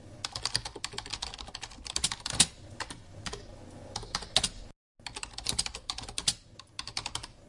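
Typing on a computer keyboard: a quick, uneven run of faint key clicks that breaks off completely for a moment about four and a half seconds in.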